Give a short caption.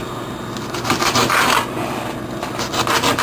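Kitchen knife slicing a green bell pepper into strips on a plastic cutting board: three quick runs of cutting strokes.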